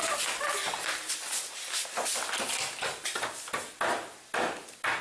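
Three sharp knocks about half a second apart in the second half, each dying away quickly, after faint indistinct sounds.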